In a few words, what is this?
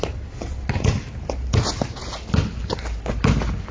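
basketball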